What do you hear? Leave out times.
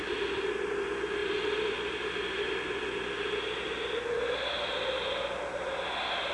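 Steady droning tones, one low and one high, wavering slowly over a constant hiss.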